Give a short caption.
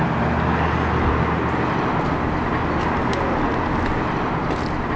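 Distant city traffic: a steady hiss of road noise.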